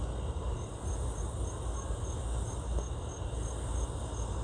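A cricket chirping steadily, about three chirps a second, over a low steady rumble.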